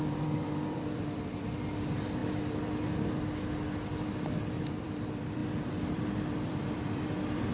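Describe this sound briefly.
Versatile RSM 1403 self-propelled forage harvester chopping maize and blowing it into a silage wagon, with a John Deere 6520 tractor running alongside.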